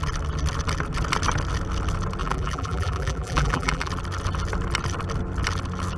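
Off-road vehicle engine running at a steady, even speed on a dirt trail, with scattered short knocks and rattles from the rough ride.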